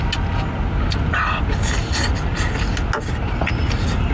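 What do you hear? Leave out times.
Shellfish being eaten by hand: scattered sharp clicks of shells and chewing and sucking noises, over a steady low rumble.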